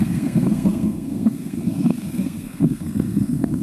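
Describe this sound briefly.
Low, steady engine rumble of a harbour tug working alongside a passing ultra-large container ship.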